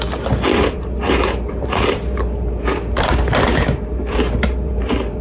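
Freeze-dried banana chip being bitten and chewed: a string of short, irregular dry crunches.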